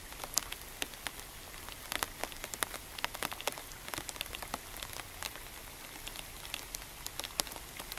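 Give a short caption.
Rain falling: a faint, steady hiss with individual raindrops ticking sharply at irregular intervals.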